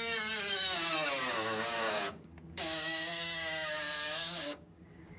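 Cordless compact cut-off tool cutting into a car's steel quarter panel. Its whine sinks in pitch as the wheel bites and stops about two seconds in, then runs again at a steady pitch for about two seconds before stopping.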